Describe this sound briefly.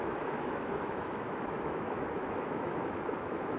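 Mountain stream running over rocks and small rapids: a steady rush of water.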